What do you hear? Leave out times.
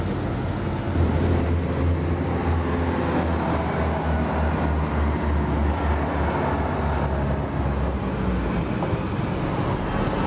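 Diesel engines of a Bombardier Itino railcar idling with a steady low drone.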